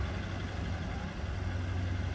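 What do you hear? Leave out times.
Komatsu crawler bulldozer's diesel engine running steadily, with a steady whine over the engine note.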